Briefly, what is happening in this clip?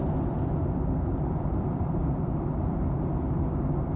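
Steady jet airliner cabin noise, the low drone of the engines and the rush of air, inside a TUIfly Boeing 737 in flight.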